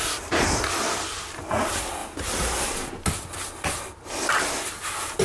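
Trowel scraping and spreading a thick mortar bed over the subfloor for a shower base: quiet rubbing strokes with a handful of short, light knocks.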